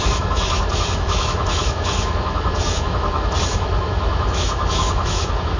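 Small air spray gun hissing in short, quick bursts, each a fraction of a second, as it lays a light coat of orange paint on lure heads. The bursts come in a fast run, then more spaced out, with a steady low hum underneath.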